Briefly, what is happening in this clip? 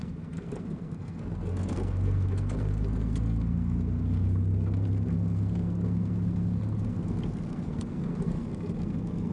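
Car engine and tyres on a wet road heard from inside the cabin, the engine note rising and falling as the car drives on, with light rain ticking on the windshield.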